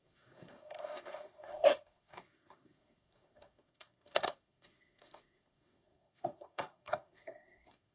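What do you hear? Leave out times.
A screwdriver turning out small screws from the plastic chassis of a Xiaomi Mi Robot Vacuum 1S to free a drive-wheel module, with fast rattly clicking in two stretches. Scattered sharp clicks and knocks come from plastic parts being handled.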